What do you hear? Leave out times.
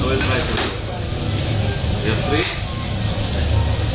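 Busy restaurant background of indistinct voices and a steady low hum, with a few sharp metal knocks and clinks of cooking utensils.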